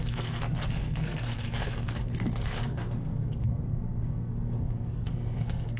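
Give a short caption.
Plastic wrapper of a Topps baseball card pack crinkling as it is handled.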